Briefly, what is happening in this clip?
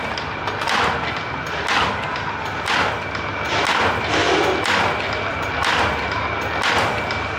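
Automatic cam-driven wire bending machine running.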